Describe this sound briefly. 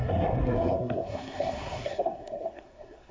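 Scuba diver's breathing heard underwater.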